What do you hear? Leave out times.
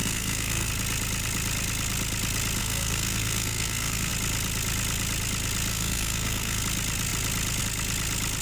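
Tractor engine running steadily at a low, even idle.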